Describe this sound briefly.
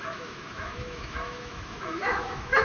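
A dog barking in bouts of several quick barks, with short pauses between the bouts.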